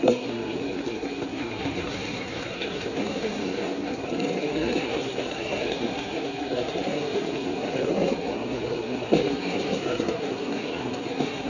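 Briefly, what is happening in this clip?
Two-stroke dirt bike engine running under the rider, the throttle opened and closed as it works along a narrow trail.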